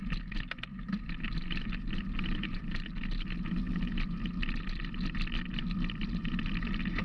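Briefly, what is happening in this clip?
A vehicle engine running steadily, with no change in speed.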